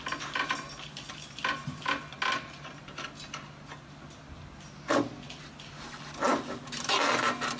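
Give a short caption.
Metal clinks, scrapes and rattles from a clay target trap's main spring assembly as its blue tension knob is unscrewed and the coil spring worked free.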